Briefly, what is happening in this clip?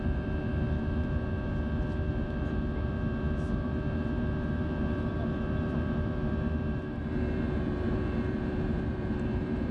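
Airbus A320 jet engines heard from inside the cabin during the climb after takeoff: a steady loud drone with whining fan tones over a deep rumble.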